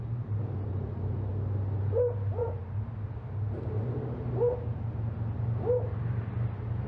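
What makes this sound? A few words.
siren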